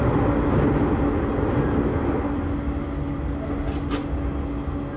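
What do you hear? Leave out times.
Running sound of a JR East E231-series commuter train heard inside a motor car. The traction motors whine and rise slowly in pitch as the train accelerates from about 65 to over 90 km/h, over a steady rumble of wheels on track.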